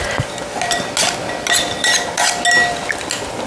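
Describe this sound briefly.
Wire whisk and spoon clicking and scraping against a glass mixing bowl while a thick vinegared chili-paste sauce is stirred. The taps are light and irregular.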